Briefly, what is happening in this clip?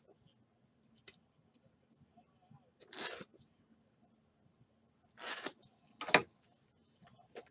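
Trading-card packs and their cardboard box being handled on a tabletop: packs slid out, stacked and set down. There are scattered short scrapes and crinkles of cardboard and foil wrapping.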